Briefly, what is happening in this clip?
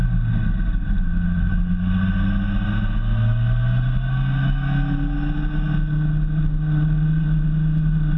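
Honda CBF 600's inline-four engine on the move, its pitch falling as the throttle is closed and rising again as it is opened, several times, over a steady low rumble of wind and road.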